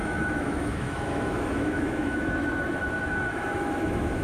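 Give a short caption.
Parked jet airliner running on the apron.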